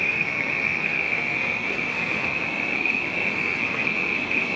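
Iguazu Falls' water rushing over the brink close by, a steady, loud noise that never breaks.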